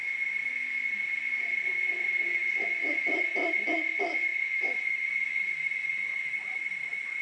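Cicadas droning as one steady high whine, with a run of low, rhythmic grunting calls from mantled howler monkeys, about three a second, from about two and a half to four and a half seconds in.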